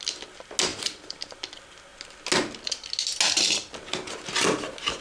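Cardboard box being handled and opened by hand: flaps and packed contents knocking and clicking, with a few sharper knocks and light rustling in between.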